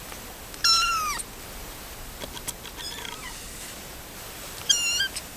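Three-week-old Siamese kittens mewing: a high-pitched falling mew about a second in, a faint one near three seconds, and a short wavering mew about five seconds in.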